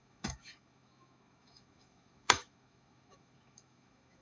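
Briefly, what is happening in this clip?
A few scattered clicks of a computer keyboard and mouse.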